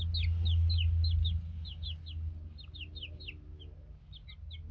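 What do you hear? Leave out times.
Baby chicks peeping.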